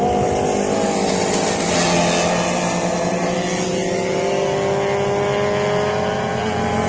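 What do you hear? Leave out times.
Classic racing motorcycles passing one after another at speed, engines running at high revs. The engine pitch falls as each bike goes by and rises again as the next comes on.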